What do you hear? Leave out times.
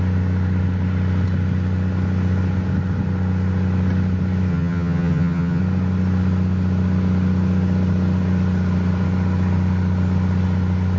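A heavy road-building machine's engine running steadily at a constant speed.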